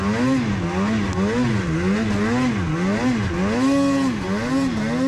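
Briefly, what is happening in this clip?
Polaris mountain snowmobile's two-stroke engine, throttle worked on and off over and over.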